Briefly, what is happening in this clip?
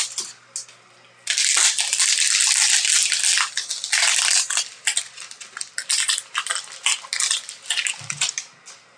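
Bowman baseball card packs being handled close to the microphone: foil wrappers crinkling and cards sliding against one another as they are flipped through.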